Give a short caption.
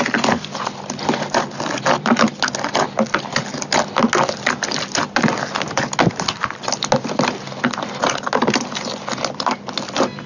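Hands kneading and squeezing thick slime, making a dense, irregular run of sticky crackling and popping clicks.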